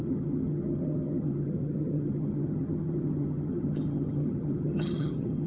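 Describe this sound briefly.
Steady low drone of a jet airliner's cabin in flight, heard at a window seat over the wing.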